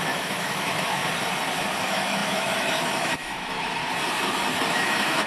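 Large vertical band saw ripping a live-edge log slab into boards: a steady sawing noise over a low motor hum, easing briefly a little past halfway through.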